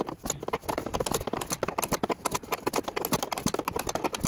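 Socket ratchet clicking rapidly in quick runs of sharp ticks as the harness lap-strap bolt is snugged down.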